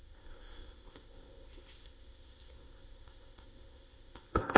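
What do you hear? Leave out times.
Handling of a cardboard iPhone box.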